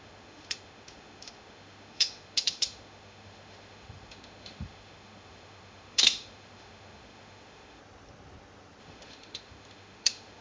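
Stainless steel chain handcuffs handled and closed around a wrist: scattered metallic clicks and clinks, a quick run of three or four clicks about two seconds in, and the loudest, a short rattle of clicks a little past halfway as the cuff closes. A single sharp click follows near the end.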